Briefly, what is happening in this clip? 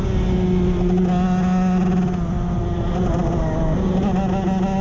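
Racing kart engine running hard at speed, its note climbing repeatedly as the kart accelerates and dropping back between the climbs, with wind rushing over the onboard microphone.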